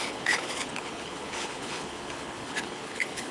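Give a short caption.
Scattered small clicks and taps of tools and a circuit board being handled on a workbench.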